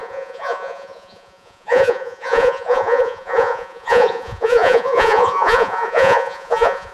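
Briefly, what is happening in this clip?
A pack of scent hounds baying and yelping as they run a fox.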